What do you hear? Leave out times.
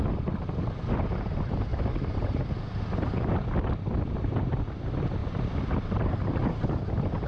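2017 Kawasaki Z650's parallel-twin engine running through its stock exhaust while riding, mixed with heavy wind buffeting on the camera microphone. The sound stays steady and loud, with no clear revving or gear changes.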